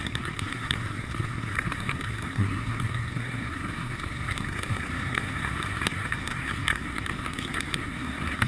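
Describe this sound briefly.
ATV engine running steadily as the quad rides a wet, puddled dirt trail.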